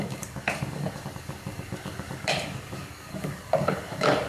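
Wooden spatula stirring rice, vegetables and hot water in an open pressure cooker: soft sloshing with a few sharp clicks of the spatula against the pot.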